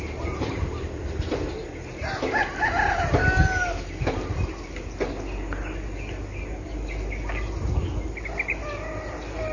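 A rooster crowing twice, once about two and a half seconds in and again near the end, over a steady low rumble.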